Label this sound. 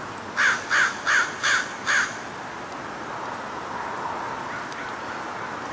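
crow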